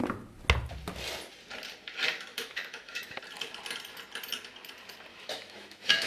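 Bicycle repair work: a few heavy metal knocks, then a socket ratchet clicking in quick runs as the crank bolt is turned, with one sharp knock near the end.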